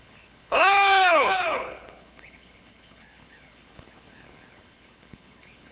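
A horse whinnies once, a loud call of about a second that rises and then falls in pitch. Faint bird chirps sound in the background.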